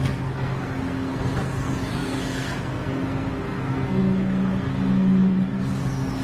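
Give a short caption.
Trailer moving-floor (walking floor) drive running steadily as its aluminium slats cycle.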